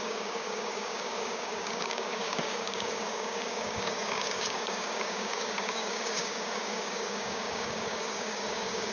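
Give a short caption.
A mass of honeybees buzzing in a steady hum, many fanning their wings to spread their scent over a newly moved comb frame.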